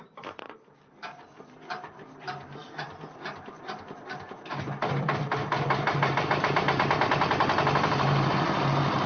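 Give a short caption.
Stationary single-cylinder diesel engine turning over unevenly after hand-cranking, with irregular knocks.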